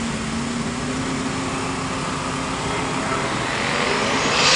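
Twin-turbo drag-racing Mustang's engine running at the starting line with a steady note, then near the end a steeply rising whine as it gets louder and rougher while the car builds up for the launch.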